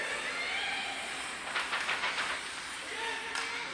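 An ice hockey game heard from the stands of an indoor rink: a steady hiss of rink noise with faint voices, and a quick run of sharp clacks about halfway through.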